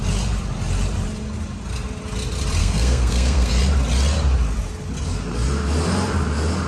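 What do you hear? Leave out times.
A WWII military jeep's four-cylinder flathead engine running and revving unevenly as the jeep is driven slowly out of the workshop, heard from the driver's seat with some body rattle.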